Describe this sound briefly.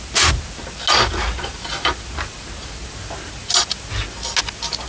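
Wooden buck saw parts (arms, round crossbar and blade) being set down and fitted together on a wooden tabletop: a series of irregular, sharp wooden knocks and clacks.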